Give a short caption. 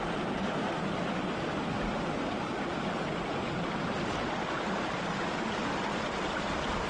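Shallow mountain stream rushing and splashing over rocks and small cascades, a steady rush of water.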